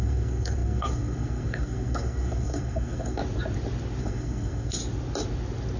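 Small dog chewing a translucent blue bone-shaped chew toy: irregular clicks of teeth on the hard toy, a few a second, with one louder click about four and a half seconds in, over a steady low hum.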